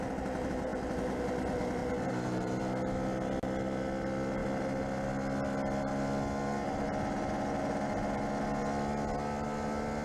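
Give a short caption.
Lambretta SX200 scooter's single-cylinder two-stroke engine pulling up through the gears under way.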